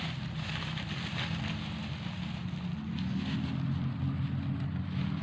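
Steady low drone of an engine or motor running without a break.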